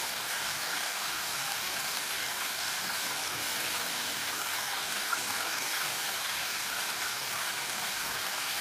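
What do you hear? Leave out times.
Water gushing steadily from a hand-pump spout, splashing onto a pot and a concrete slab.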